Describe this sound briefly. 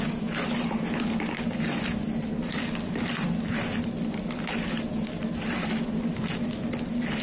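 A hand mixing thick, wet urad dal and rice flour batter in a plastic bowl: irregular soft squelches and slaps, over a steady low hum.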